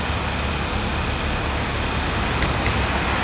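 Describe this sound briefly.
Steady open-air field ambience with a low hum and faint distant voices.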